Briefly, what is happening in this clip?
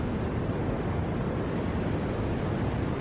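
Loud, steady rush of waterfalls and cascading stream water in a narrow rock gorge.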